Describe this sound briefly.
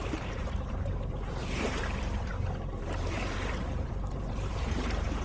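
Sea and wind noise.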